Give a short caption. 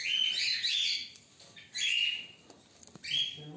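Cockatiels chirping: repeated short, high calls coming in quick clusters, with a couple of brief pauses.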